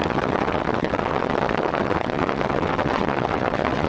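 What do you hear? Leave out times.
Steady, even rushing roar of a helicopter in flight, with wind noise on the microphone and no distinct beat or changes.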